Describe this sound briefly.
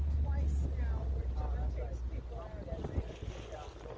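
Steady low rumble of a pontoon boat underway, wind buffeting the microphone over the motor, with people chatting in the background.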